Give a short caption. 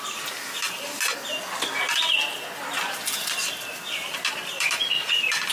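Small birds chirping.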